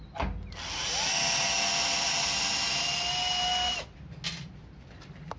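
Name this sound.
cordless drill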